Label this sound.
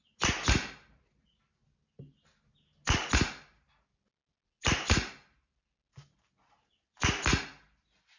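nail gun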